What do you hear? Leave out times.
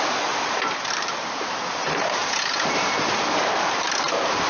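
Metal hand tools clinking and clanking as mechanics work on a bus's engine mounts: a scatter of short sharp clicks and knocks.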